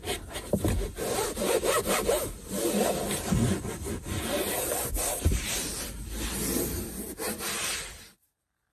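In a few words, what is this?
cloth wiping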